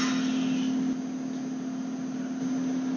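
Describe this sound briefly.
A steady low mechanical hum that shifts its loudness in a few steps, with a handful of sharp clicks and knocks.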